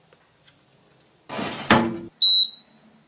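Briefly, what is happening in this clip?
Kitchen cooking sounds: scattered clinks and knocks of utensils and dishes.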